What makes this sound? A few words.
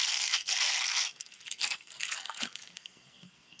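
plastic bag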